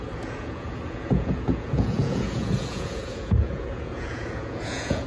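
Plastic snake tubs being slid and bumped in a reptile rack: a few dull knocks, the loudest about three seconds in, over a low steady hiss.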